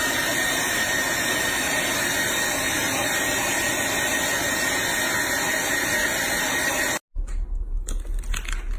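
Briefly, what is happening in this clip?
Hand-held hair dryer running steadily, blowing a baby monkey's wet fur dry after its bath.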